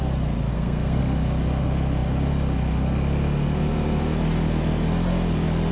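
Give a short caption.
Suzuki Gixxer motorcycle's single-cylinder engine running steadily as it is ridden.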